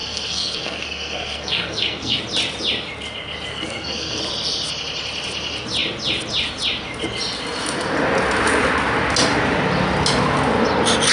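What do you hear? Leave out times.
A songbird singing repeated phrases of whistled notes and fast trills.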